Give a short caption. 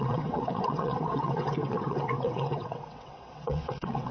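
Scuba diver's exhaled breath bubbling out of the regulator underwater.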